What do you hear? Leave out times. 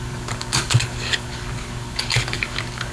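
Screwdriver tip and fingers working the brush springs and brushes on the brush plate of a 12-volt Ford tractor starter: scattered light metallic clicks and ticks.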